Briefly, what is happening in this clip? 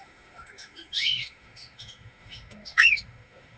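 Young pet parrots (cockatiel and lovebird chicks) calling: faint high chirps with four short, louder calls, two of them sliding quickly downward in pitch.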